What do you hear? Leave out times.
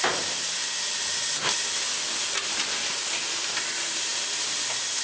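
Electroimpact E6000 automated fastening machine cycling through lockbolt installations over a steady air-like hiss.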